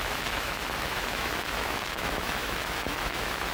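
Hiss and irregular crackle of an old optical film soundtrack: a steady background hiss with a few scattered clicks and pops each second.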